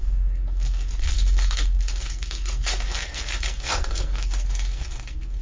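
A trading-card pack being opened and handled: the wrapper crinkling and the cards rustling and clicking in a quick run of crackles for several seconds.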